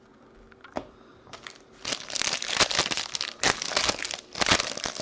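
Foil trading-card pack wrapper being torn open and crinkled by hand, with a few small clicks at first and dense crackling from about one and a half seconds in.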